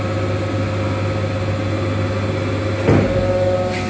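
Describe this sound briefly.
Reishauer RZ 362A gear grinding machine running with a steady low hum and a constant tone.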